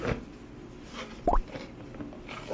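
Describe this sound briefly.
Cardboard product box handled and turned over in the hands, with soft rustling and scattered taps and knocks.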